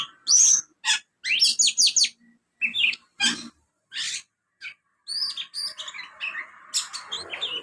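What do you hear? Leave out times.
A young oriental magpie-robin just starting to sing: a long run of short whistled chirps and twittering notes mixed with scratchy chatter.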